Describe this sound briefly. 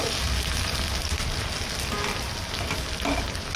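Chopped onions sizzling in oil in a wok over a wood fire, with a metal ladle scraping and clinking against the pan as they are stirred.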